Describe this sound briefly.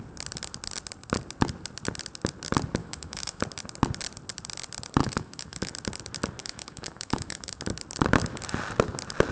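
Chinasky EP-1064 star-shaped ground fountain firework spraying sparks with continuous dense crackling.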